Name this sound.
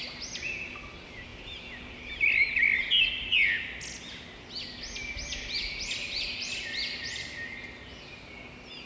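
birds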